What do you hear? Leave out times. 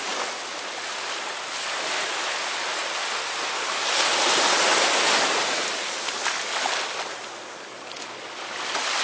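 Small sea waves breaking and washing up over sand close by.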